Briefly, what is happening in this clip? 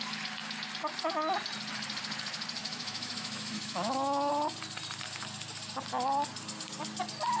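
Several backyard hens calling.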